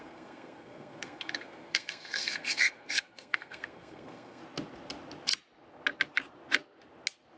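Metal sliding and clicking as an AR-style rifle's bolt carrier group is worked into the upper receiver and the upper is then fitted onto the lower receiver. Scattered sharp clicks, with a stretch of scraping about two and a half seconds in.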